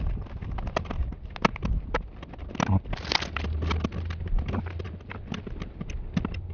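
Irregular small clicks and taps of tools and hardware being handled against the metal of an electrical service panel, over a low steady hum.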